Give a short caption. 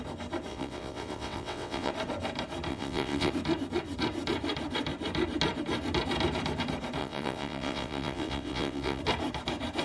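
Flat metal file rasping across the white oak handle of a longbow in repeated back-and-forth strokes, cutting a notch into the side of the handle.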